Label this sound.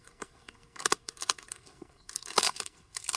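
rustling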